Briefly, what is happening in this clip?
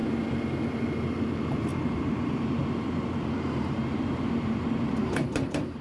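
John Deere 892 ELC excavator's diesel engine working under load while its hydraulic hammer pounds rock in rapid blows, with a steady hydraulic whine.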